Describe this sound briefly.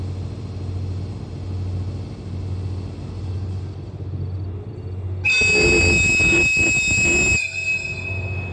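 EF64 1000-series electric locomotive standing with a steady hum.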